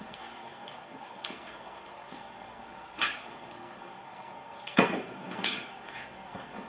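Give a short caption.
Irregular sharp clicks and knocks of hands handling wires, connectors and tools on a tabletop during horn-relay wiring, about ten in all.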